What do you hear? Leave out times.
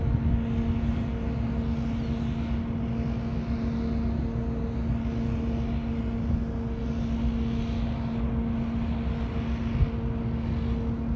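Steady engine-like hum.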